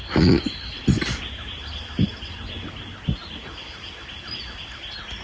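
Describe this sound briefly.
A steady background chorus of rapid, evenly pulsed chirping.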